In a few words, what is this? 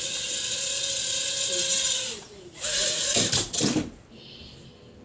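electric motor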